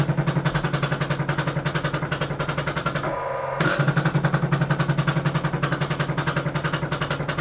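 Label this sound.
teleprinter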